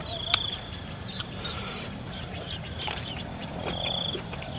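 Crickets trilling: short buzzing trills, one near the start and another about four seconds in, with a single sharp click about half a second in.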